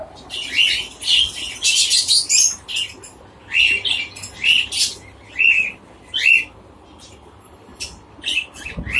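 Caged finches and budgerigars chirping: short, high calls in irregular clusters, with a brief lull about three quarters of the way through.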